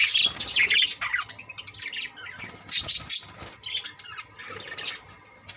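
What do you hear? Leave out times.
A flock of budgerigars chirping and chattering in bursts of quick high calls, with wings flapping now and then.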